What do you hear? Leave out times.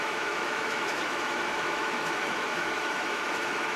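2020 Yanmar YT333 tractor's diesel engine and drivetrain running steadily while driving, heard from inside the cab as a steady drone with a whine.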